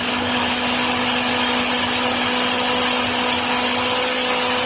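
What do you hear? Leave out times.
Countertop blender running at a steady pitch, blending oat waffle batter.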